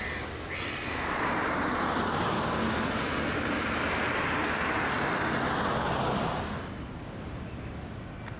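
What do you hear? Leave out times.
City street traffic: vehicles passing in swells of road noise.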